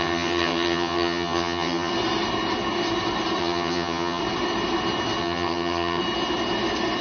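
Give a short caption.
Podiatrist's electric nail drill running steadily, its small rotary burr grinding down a thickened toenail, with a continuous motor whine.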